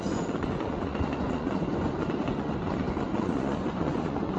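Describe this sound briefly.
Electric commuter train running along the tracks below.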